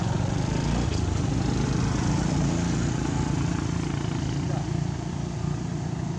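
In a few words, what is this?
background noise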